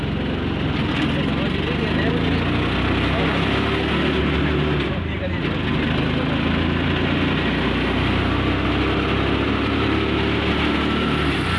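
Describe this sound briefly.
An auto-rickshaw's engine running steadily as it drives along the road, heard from inside the open cabin with road and wind noise.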